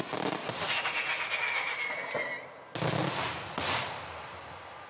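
Daytime fireworks: a quick string of sharp bangs and cracks, a whistle falling in pitch, then two loud bangs about three and four seconds in.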